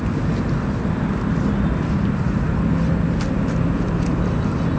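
Steady low rumble of road traffic from a highway, with a faint engine hum in the middle and a few faint clicks near the end.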